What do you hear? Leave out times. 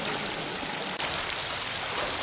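Steady rush of flowing water, with birds chirping in short rapid trills several times.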